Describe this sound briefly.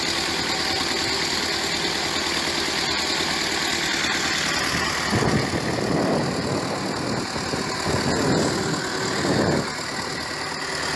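An engine running steadily.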